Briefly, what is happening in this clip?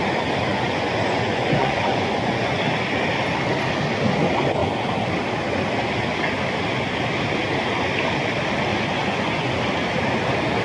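Fast creek water rushing over rocks in a steady, even rush.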